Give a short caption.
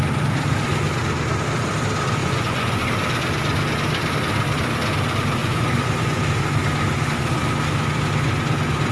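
Preet 987 combine harvester running under load while harvesting wheat, heard from the operator's seat: a loud, steady engine and machinery drone with a constant high whine through it.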